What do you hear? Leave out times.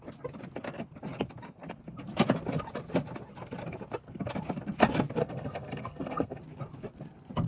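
Footsteps on the planks of a wooden dock.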